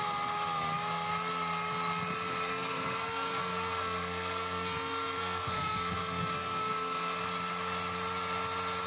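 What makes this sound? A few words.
orbital sander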